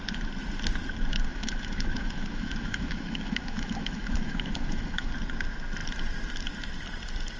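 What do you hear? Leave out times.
Underwater ambience through a GoPro's waterproof housing: a steady muffled rumble of moving water, dotted with scattered sharp clicks.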